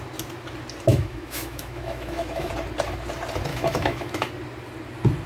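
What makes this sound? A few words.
stir stick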